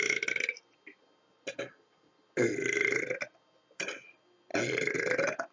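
A woman belching on purpose: three long, loud belches about two seconds apart, each lasting nearly a second, with short quieter sounds between them.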